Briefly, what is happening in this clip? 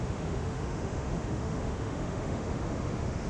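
Steady, loud rush of a waterfall.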